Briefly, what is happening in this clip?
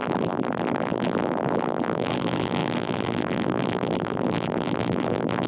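Wind buffeting the microphone of a vehicle moving at speed on an open road, with its engine running steadily underneath.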